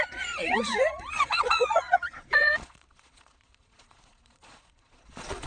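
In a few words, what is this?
laughter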